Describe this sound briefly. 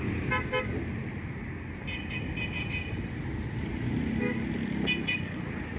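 Street traffic going by steadily.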